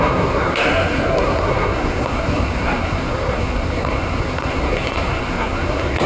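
Tennis ball struck hard by a racket about half a second in, then a few light bounces of a ball about half a second apart, and another sharp racket hit near the end.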